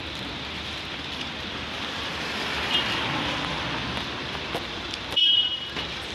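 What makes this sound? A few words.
car horn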